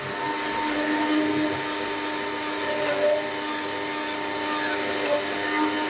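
Electric mixer grinder (Surya Flame) running steadily with its steel jar, lid held down by hand, grinding a dry mix with no water added yet. A steady motor hum with a whine on top.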